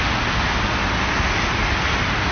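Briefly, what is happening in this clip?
Steady roar of road traffic with wind on the microphone.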